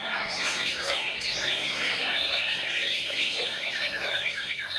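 White-rumped shama singing a fast, unbroken stream of varied whistles, slurred glides and chattering phrases, with a rapid rattling trill about four and a half seconds in.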